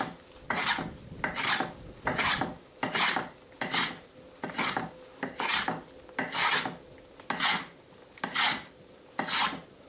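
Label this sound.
woodworking hand tool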